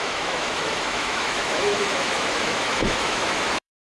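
Heavy rain falling steadily on a car's roof and windscreen, heard from inside the cabin, with a single sharp knock about three seconds in. The sound cuts off suddenly just before the end.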